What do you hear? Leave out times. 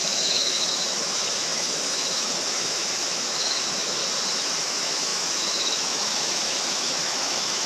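Insect chorus: a steady high-pitched shrill, with one insect chirping in short runs that start and stop over and over.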